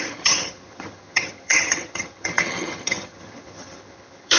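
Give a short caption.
Small sharp clicks and a couple of short scraping rasps as a picked Miwa U9 lever lock and its tools are handled.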